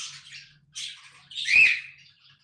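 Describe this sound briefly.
Charcoal cockatiel whistling and chirping.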